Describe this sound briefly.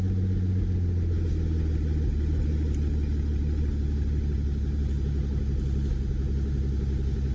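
Pagani Huayra BC's twin-turbo AMG V12 idling just after a cold start, heard right at its four exhaust tips.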